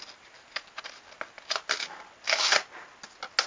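Paper sticker packet and stickers being handled: faint, short scattered crinkles and clicks, with a longer, louder rustle a little under two and a half seconds in.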